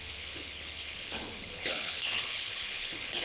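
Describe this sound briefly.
Chopped onions sizzling in hot oil in a metal kadhai.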